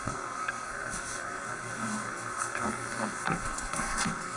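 A few light clicks and scrapes as a sealed cardboard trading-card box is handled and a small tool is worked along its edge to cut the seal. The loudest click comes about three and a half seconds in, over a steady low hum.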